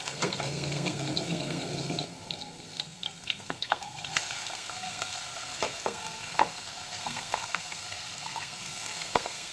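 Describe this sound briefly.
Chopped green chillies and onions sizzling in hot oil in a nonstick kadhai.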